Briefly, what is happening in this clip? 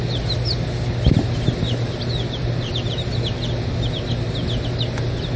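A brood of baby chicks and turkey poults peeping: many short, high chirps overlapping without pause.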